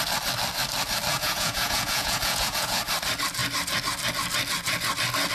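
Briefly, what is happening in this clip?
Hand wire brush scrubbing rust and dirt off a metal Navaja knife handle piece on a wooden board, in fast back-and-forth strokes.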